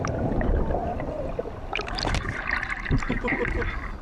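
A sharp knock on the action camera just over two seconds in as the camera is jolted and tips over, amid wind rumble and handling clicks on its microphone. Short calls or voices follow in the second half.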